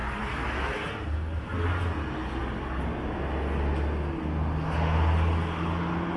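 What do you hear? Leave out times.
City street traffic: cars and other motor vehicles passing, their engines rumbling and rising and falling in pitch.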